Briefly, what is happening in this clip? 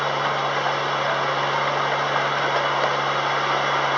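Miniature railway train on the move, its model DA-class locomotive's engine giving a steady low hum under a constant rushing running noise, with a few light clicks.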